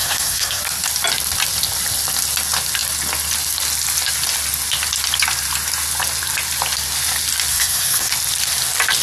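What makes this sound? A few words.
deep frying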